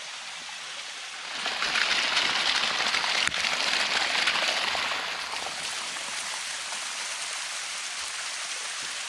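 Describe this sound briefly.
Small waterfall trickling and splashing down a rock face into a shallow stream: a steady rush of water.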